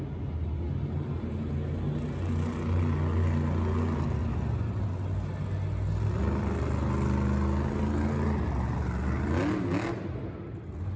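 Monster truck's supercharged V8 engine revving hard and surging as the throttle is worked to hold the truck up on two wheels, easing off near the end.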